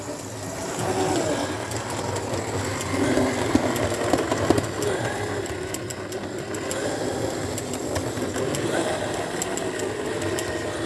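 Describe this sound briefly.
Model railway Class 47 locomotive running with its coaches: the steady whir of the small electric motor and the rattle of wheels on the track.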